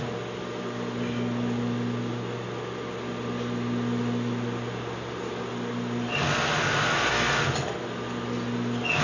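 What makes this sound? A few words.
overlock machine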